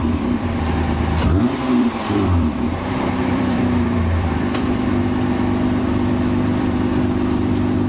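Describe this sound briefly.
2013 Honda Accord Coupe's 3.5-litre V6 on its stock exhaust, heard at the tailpipes.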